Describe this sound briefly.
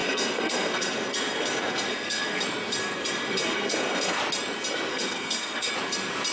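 Freight train of loaded flatcars rolling past, steel wheels clattering over the rails and the grade crossing.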